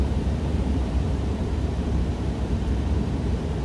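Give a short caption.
Cessna 172's piston engine and propeller droning steadily, heard from inside the cabin over a rushing noise.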